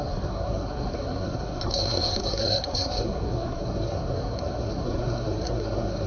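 Small kicker outboard running steadily at trolling speed. About one and a half seconds in, a fishing reel's clicker buzzes for about a second and a half as the hooked salmon takes line.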